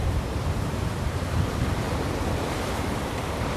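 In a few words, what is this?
surf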